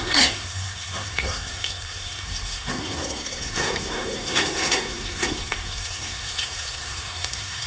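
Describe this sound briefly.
Chopped onions frying in oil in a non-stick pan while a wooden spatula stirs them.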